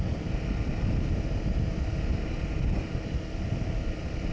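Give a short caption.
Motorcycle running steadily along a dirt road, its engine drone mixed with gusty wind buffeting on the microphone.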